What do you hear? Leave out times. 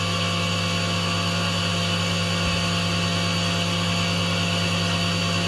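Homemade table saw built on a thickness planer, its circular blade ripping small pieces of wood over a steady motor hum.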